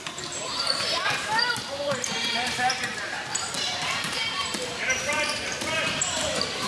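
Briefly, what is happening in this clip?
Youth basketball game on a hardwood gym floor: a ball bouncing, sneakers squeaking and thudding on the court, and players and onlookers calling out in the echoing hall.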